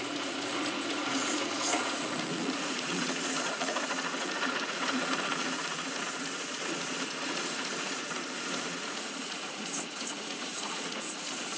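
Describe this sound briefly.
Small belt sander running, its abrasive belt rasping against a wooden knife-handle scale pressed to it in short passes.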